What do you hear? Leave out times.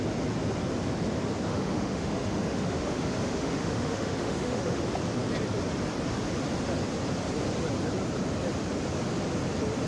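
Loud, steady rushing of a large volume of muddy river water flowing through and below a dam spillway, an even noise with no break.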